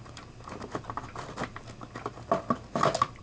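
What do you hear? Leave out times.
Irregular small clicks, knocks and rustling of objects being handled on a desk.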